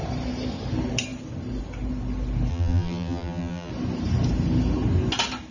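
Tableware clinking at a table: a sharp clink about a second in and a louder one about five seconds in, as a mug or fork meets a plate. A low steady hum runs underneath.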